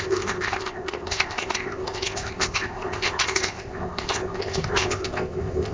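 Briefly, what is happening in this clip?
Thin clear plastic wrapper crinkling and crackling in the fingers as a small packet is handled and opened, in quick irregular clicks. A steady hum sits underneath.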